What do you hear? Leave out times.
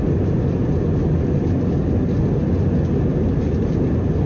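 Steady cabin noise inside an Airbus A320 climbing after take-off: a loud, even rumble of jet engines and airflow, with a faint high hum above it.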